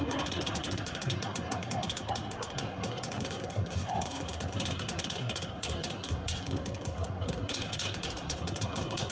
a small metal plate attached to a construction fence, rattling in the wind